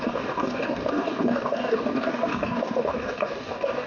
Lithuania, Utena, stream under ice
small river stram running under ice
26 February, 16:20